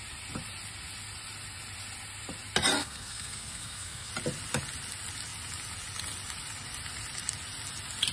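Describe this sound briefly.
Fried rice sizzling in a nonstick frying pan while it is stirred and tossed with a slotted spatula, the spatula knocking and scraping against the pan at irregular intervals.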